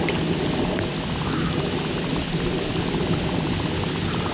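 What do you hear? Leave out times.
Low wind rumble on the microphone, with a steady high-pitched tone and two faint ticks.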